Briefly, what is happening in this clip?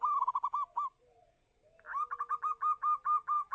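Zebra dove (perkutut) singing.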